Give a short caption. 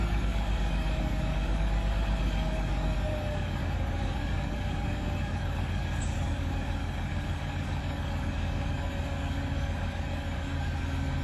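Peterbilt front-loader garbage truck with a Maxon body, its diesel engine idling steadily while the hydraulic arms work a dumpster.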